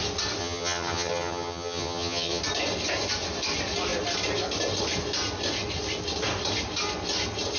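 A metal utensil scraping and knocking against a wok in quick, irregular strokes as rice and egg are stir-fried in hot lard, with a sizzle under a steady low rumble from the range.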